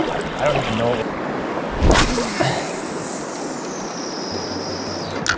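A cast with a spinning rod and reel: a quick swish of the rod about two seconds in, then the line peeling off the spool as a thin high whine that falls steadily in pitch for about three seconds, and a sharp click near the end.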